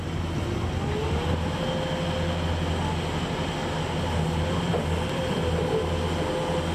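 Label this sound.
skid steer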